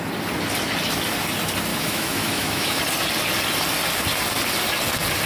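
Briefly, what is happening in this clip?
Marinated chicken pieces sizzling and crackling in the hot oil of an electric deep fryer as they are lowered into the basket.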